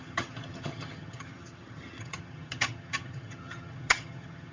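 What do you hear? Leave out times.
Small plastic clicks and taps of a Sony DCR-PC100E mini DV camcorder and its soft case being handled, scattered irregularly.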